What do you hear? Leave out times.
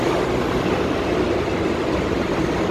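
Steady street traffic noise with the low hum of idling engines.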